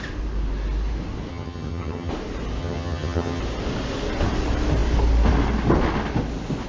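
A car rolling across the wooden plank deck of a covered bridge: a low rumble with the loose boards knocking and clattering, swelling to its loudest about five seconds in.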